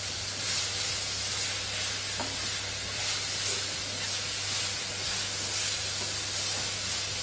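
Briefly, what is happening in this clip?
Grated carrots sizzling steadily in ghee in a nonstick wok over a high flame, while a wooden spatula stirs them, with a few faint scrapes and taps against the pan.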